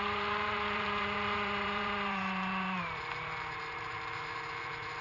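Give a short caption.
Electric motor and propeller of an AXN Floater Jet RC plane, heard from a camera on board: a steady pitched whine over wind rush.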